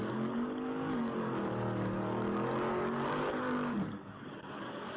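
Drag-race car's engine revving hard during a burnout, its pitch rising and falling for about four seconds, then dropping to a quieter idle-like running as the car rolls toward the line.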